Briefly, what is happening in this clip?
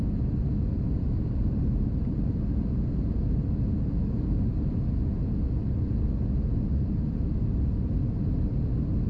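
Airbus A320 cabin noise on final approach, heard inside the cabin by the wing: a steady low rumble of the jet engines and airflow, with no breaks or changes.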